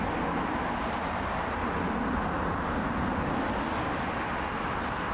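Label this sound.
jet airliner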